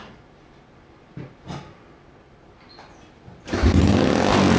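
Yamaha Tri-Moto 225DX's single-cylinder four-stroke engine, started from a jump pack, firing and running loudly from about three and a half seconds in after a few faint knocks. It has only just caught after long failing to start.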